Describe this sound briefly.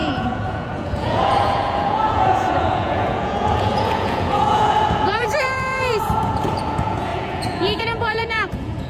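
Basketball game on an indoor court.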